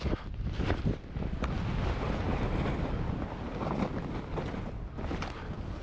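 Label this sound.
wind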